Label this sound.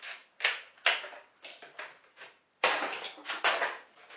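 plastic packaging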